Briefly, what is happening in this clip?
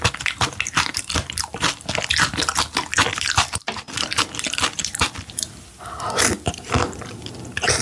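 Close-miked eating sounds: a person biting and chewing crunchy seafood, with quick, irregular crisp crunches packed closely throughout.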